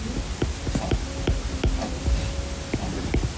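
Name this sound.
stylus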